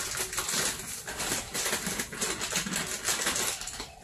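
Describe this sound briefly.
Plastic packet crinkling and rustling as it is handled in the hands, in bursts.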